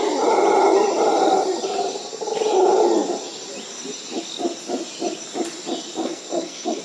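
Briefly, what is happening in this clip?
Loud animal calls in a few bursts.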